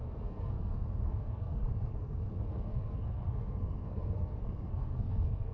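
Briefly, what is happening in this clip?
Steady wind rush on the microphone and road rumble from a fat-tyre bike rolling along asphalt, heavy at the low end.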